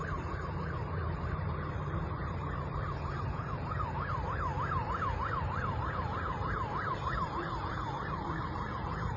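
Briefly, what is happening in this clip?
Emergency vehicle siren in a fast rising-and-falling yelp, over a low steady rumble.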